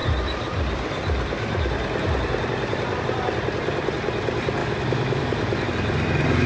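Janome 11000 embroidery machine stitching a design, its needle running in a fast, even rhythm of many stitches a second. A louder low hum swells near the end.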